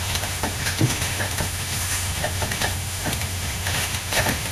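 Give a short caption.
Creamy pasta sauce bubbling and sizzling gently in a non-stick pan, with scattered soft clicks and scrapes of a utensil stirring.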